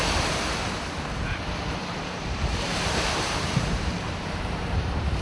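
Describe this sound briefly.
River Thames water washing onto the shore in waves.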